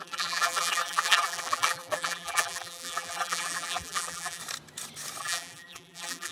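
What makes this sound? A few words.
cord handling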